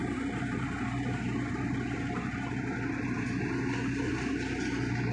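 Hitachi tracked excavator's diesel engine running steadily with a constant low hum.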